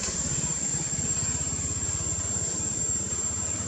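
An engine running with a fast, even low throb, under a steady thin high-pitched tone.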